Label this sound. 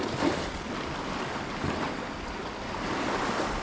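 sea waves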